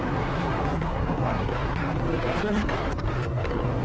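Wind rushing over the microphone on a moving motorcycle, with the bike's engine running at a steady note underneath.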